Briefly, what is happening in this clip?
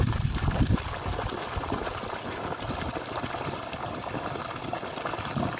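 Water gushing steadily from a pump's outlet pipe and splashing onto the soil, with a few brief low rumbles.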